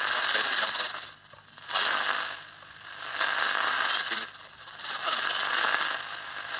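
Static hiss and crackle from the speaker of a 2P3 superheterodyne AM medium-wave transistor radio as it is being adjusted. The noise drops away sharply three times, for about half a second each, and swells back.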